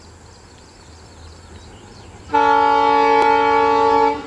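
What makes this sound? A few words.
diesel train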